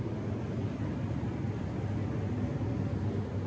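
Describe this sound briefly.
Steady, loud low drone of large ventilation fans running.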